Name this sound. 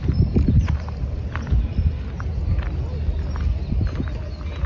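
footsteps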